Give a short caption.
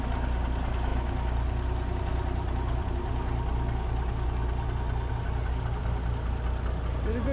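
Diesel engine of an International Transtar cabover truck idling, a steady even drone as the truck creeps slowly into its parking spot.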